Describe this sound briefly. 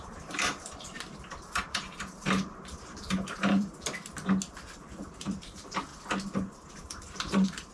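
Irregular light clicks and knocks of a 10 mm wrench working the bolts of a chainsaw holder mount on a snowmobile deck, with a few sharper clinks scattered through.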